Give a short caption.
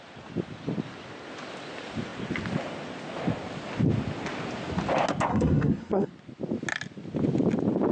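Irregular metal knocks and clanks from people handling a rail draisine and its trailer.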